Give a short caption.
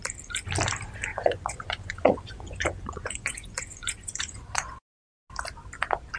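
Cat eating soft wet food: a run of irregular wet smacking, licking and chewing clicks. Four brief dead-silent gaps break it up.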